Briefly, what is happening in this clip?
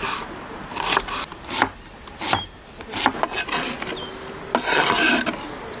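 A kitchen knife slicing onion and peppers on a wooden cutting board.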